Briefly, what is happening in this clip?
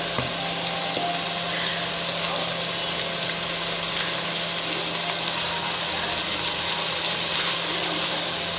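Chicken intestines simmering and sizzling in a stainless steel pot on an electric cooktop, a steady hiss with a low hum underneath.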